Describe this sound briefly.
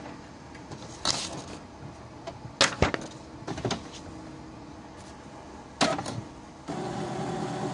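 Epson WF-2750 inkjet printer running a print head cleaning cycle. A few sharp clicks and knocks of the mechanism come first.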